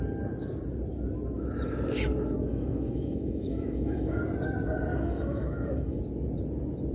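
Rural outdoor ambience: a steady low rumble with faint, distant bird calls, and one brief sharp hiss about two seconds in.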